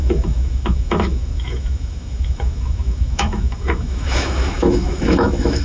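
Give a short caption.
A few faint, scattered clicks and taps of small wooden parts being handled.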